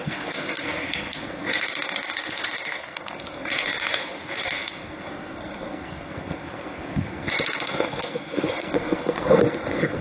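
Electric airsoft guns firing full-auto in four bursts of rapid clicks, the longest about a second, then a single sharp crack near the end.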